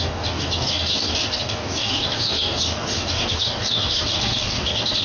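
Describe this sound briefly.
A flock of small songbirds chirping continuously, many short high chirps overlapping in a steady chatter.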